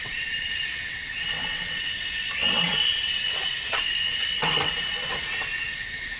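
Steady insect chorus with a shrill call that rises and holds for a second or so, repeating over and over. A few short knocks from bamboo poles being handled, the loudest about three seconds in, others near four and five seconds.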